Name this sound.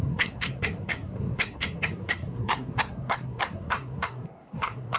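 pop-it toy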